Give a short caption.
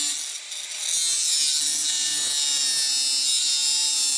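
Makita angle grinder with a thin cut-off wheel cutting steel plate: a loud hissing grind over the motor's whine. The whine sags in pitch as the wheel bites and rises again, and the cut eases off briefly a few times.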